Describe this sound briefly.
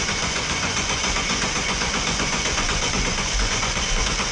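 Ford XR6 Turbo's 4.0-litre turbocharged inline-six running steadily.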